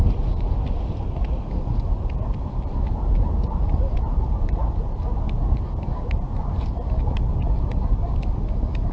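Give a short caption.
Wind buffeting the microphone of a head-mounted camera high in the open air.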